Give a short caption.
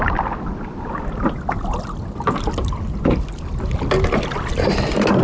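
Choppy sea water slapping and splashing against a fishing kayak's plastic hull, with wind on the microphone and scattered knocks on the deck as a caught fish and gear are handled.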